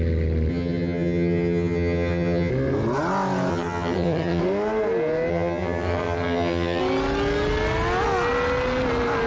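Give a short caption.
Sport bike engine pulling away hard.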